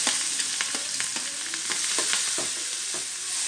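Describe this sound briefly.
Chopped onion and green chillies sizzling as they fry in hot oil in a pan, with repeated light clinks and scrapes of a steel spoon and plate against the pan as they are added and stirred.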